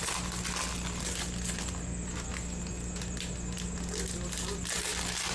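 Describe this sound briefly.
Foil trading-card packs being torn open and their wrappers crinkled, with cards handled and set down on a stack.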